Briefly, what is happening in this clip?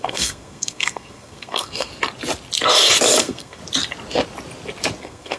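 Close-miked eating of shell-on seafood in spicy sauce: rapid crunching, chewing and wet mouth clicks.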